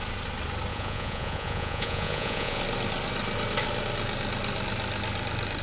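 Farm tractor's diesel engine running steadily as it pulls a wheel hay rake, with two sharp clicks about one and a half and three and a half seconds in.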